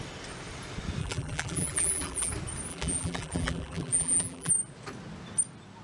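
Miniature steam railway train running past close by, the locomotive followed by a line of loaded passenger carriages: a steady rumble of wheels on the rails with irregular clicks and knocks, louder in the second half.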